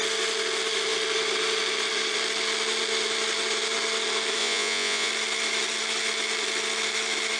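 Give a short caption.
Bullet-style mixer grinder's motor running steadily with a hum and whir, blending cut apple and water into a milkshake in its handle jar while the jar is held pressed down to keep it running.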